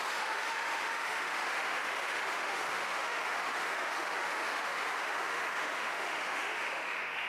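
Audience applauding, a dense steady clapping that starts at once and dies away near the end.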